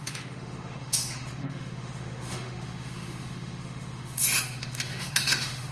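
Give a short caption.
Short plastic clicks and rustles of cable connectors being handled and plugged together, over a steady low hum.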